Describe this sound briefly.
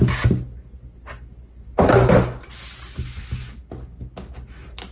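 Hands handling the Apple Magic Keyboard and its packaging.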